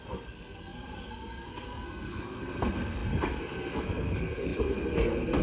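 Nagano Electric Railway 3000 series electric train pulling away, its traction-motor whine rising steadily in pitch as it accelerates. Wheel clicks over rail joints come faster and louder as the cars pass close by.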